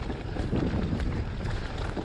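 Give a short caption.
Wind buffeting the camera microphone along with rattling and crunching from a mountain bike moving over a rough dirt trail.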